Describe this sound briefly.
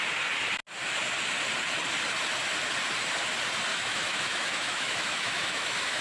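Waterfall pouring over a rock face into a shallow pool.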